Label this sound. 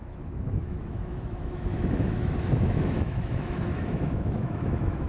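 jet airliner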